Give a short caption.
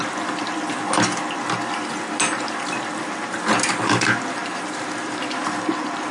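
Kitchen tap running into a sink as dishes are washed by hand, with scattered clinks and knocks of plates and bowls against each other and the sink.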